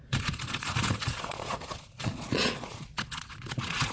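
Plastic bubble-wrap packing crinkling and crackling as a hand presses and peels it back, with a louder crackle about two and a half seconds in.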